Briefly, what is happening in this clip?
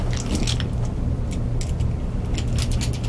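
Scattered light clicks and taps of small plastic parts being handled and fitted onto a foam RC airplane wing.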